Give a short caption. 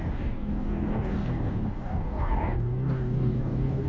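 Subaru WRX STI's turbocharged flat-four engine running hard under load at speed, its pitch holding and shifting between gears.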